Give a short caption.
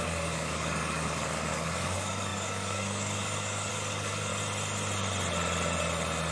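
Fiat 640 tractor's four-cylinder diesel engine labouring under heavy load as it pulls a heavily loaded sugarcane trailer.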